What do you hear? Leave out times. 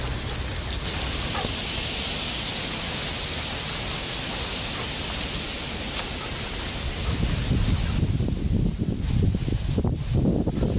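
Steady rustling hiss.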